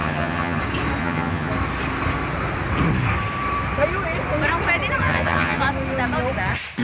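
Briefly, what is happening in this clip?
Indistinct talking over the noise of a motor vehicle running close by on the road.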